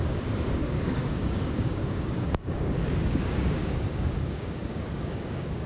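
Wind buffeting the microphone over surf washing against a rocky shore, a steady rumbling noise. A single sharp click with a brief drop in sound about two and a half seconds in.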